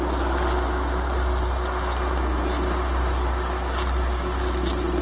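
Steady dark-ambient drone: a low hum with a few held tones and a noisy hiss over it, unchanging throughout.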